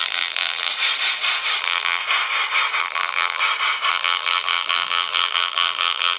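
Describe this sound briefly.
HO-scale model train, a Virginian steam locomotive with its freight cars, running past: a steady, rapidly pulsing mechanical sound.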